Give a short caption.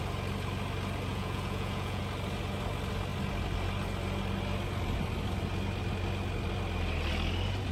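Allis-Chalmers 7030 tractor's six-cylinder diesel running steadily under load, pulling a John Deere 566 round baler as it picks up hay.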